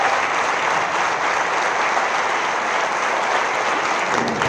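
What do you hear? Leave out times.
Theatre audience applauding steadily at a curtain call.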